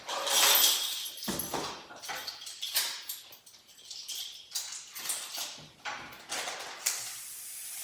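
Cardboard box and plastic packaging being handled: irregular rustling and scraping with a few light knocks, loudest about half a second in. A steady hiss runs through the last couple of seconds.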